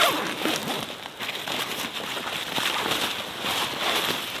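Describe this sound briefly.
Heavy tent fabric rustling and scraping as a Savotta Hawu 4 hot tent is unrolled and handled by hand, with scattered clicks and knocks from the tent pole.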